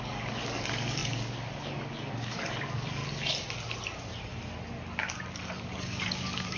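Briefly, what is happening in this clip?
Water sloshing and dripping as handfuls of sliced taro stems are lifted out of a plastic basin of rinse water, with small irregular splashes throughout, over a steady low hum.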